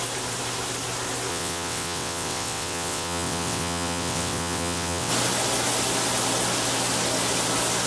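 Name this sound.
running water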